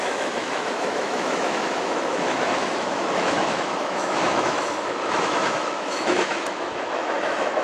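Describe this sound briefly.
Freight train of tank cars rolling past on the rails: steady wheel rumble and hiss.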